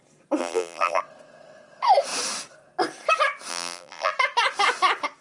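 A boy laughing in short bursts and giggles, with a breathy, noisy outburst about one and a half seconds in.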